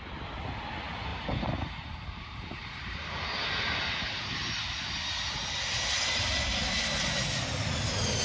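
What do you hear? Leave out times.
Twin-engine jet airliner on landing approach passing low overhead: the engine noise builds to its loudest as the plane goes over, and its high turbine whine drops in pitch as it passes.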